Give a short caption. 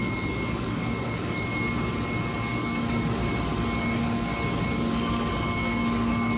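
Hydraulic scrap metal baler's power unit running.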